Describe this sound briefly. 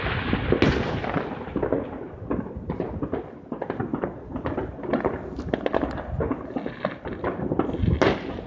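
Fireworks and firecrackers going off all around: a dense, irregular run of bangs and pops, many overlapping.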